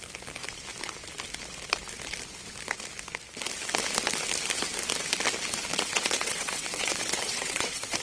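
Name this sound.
rain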